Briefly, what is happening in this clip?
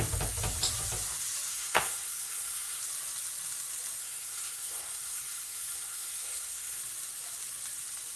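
Dry-aged ribeye steak hitting hot oil in a cast-iron skillet.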